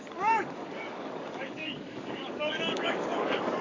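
Footballers shouting on an open pitch, with wind rumbling on the microphone: one loud shout about half a second in, then several shorter calls.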